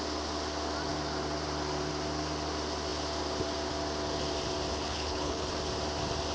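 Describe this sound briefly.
Boat engine running steadily under way, a constant hum with a few steady tones.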